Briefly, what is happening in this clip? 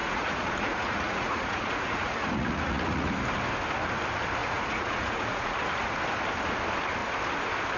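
Steady rain falling during a thunderstorm. Two short low rumbles of thunder come through.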